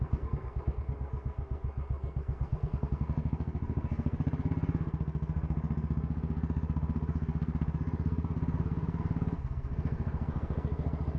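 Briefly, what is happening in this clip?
Motorcycle engine running under way as the bike is ridden, with a steady pulsing beat.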